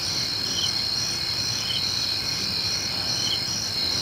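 Crickets and other night insects trilling steadily: a high, even drone that pulses about twice a second, with a faint separate chirp now and then.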